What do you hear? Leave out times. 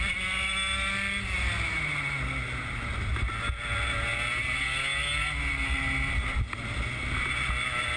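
Yamaha KT100 single-cylinder two-stroke kart engine at racing speed.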